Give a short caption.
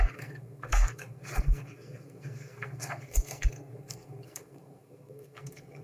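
Small cat-paw stationery scissors snipping paper in short, choppy cuts.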